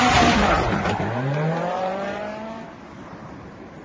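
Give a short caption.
Rally car engine running at steady revs.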